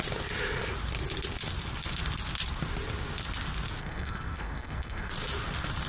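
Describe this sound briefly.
Small fire of birch bark and dry leaves catching from a match, with faint, irregular crackles and pops.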